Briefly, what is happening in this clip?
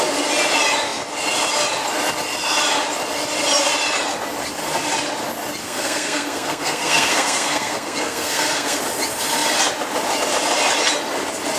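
Double-stack intermodal freight train rolling past close by on a steel deck bridge.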